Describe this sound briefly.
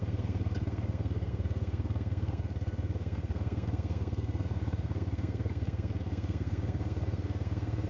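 ATV quad-bike engine running at a steady cruising speed, a continuous low engine hum that holds level.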